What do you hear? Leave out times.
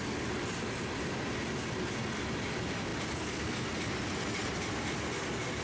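Providence and Worcester freight train's open-top hopper cars rolling steadily past, loud steel wheels on the rails with high squealing tones over the rumble.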